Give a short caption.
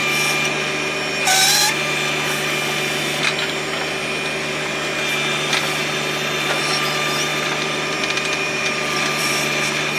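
John Deere 1025R compact tractor's three-cylinder diesel running steadily while working a 260B backhoe, with a thin high steady whine over the engine hum. A few short sharp knocks come through as the bucket digs into hard ground and dumps dirt.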